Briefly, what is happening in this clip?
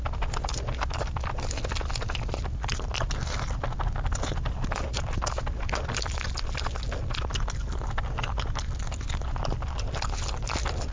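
Close-miked eating of chicken biryani: chewing and biting into chicken and rice, with moist squishing and crackling as the rice and chicken are mixed by hand, over a steady low hum.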